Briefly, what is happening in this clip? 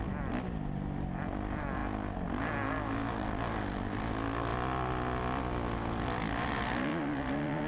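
Dirt bike engine, heard from the rider's helmet, revving up and falling off again and again as the rider accelerates and shifts gears.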